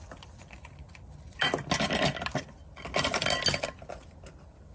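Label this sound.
nuts in bowl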